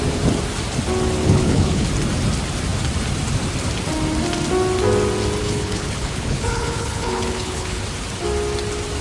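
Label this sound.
rain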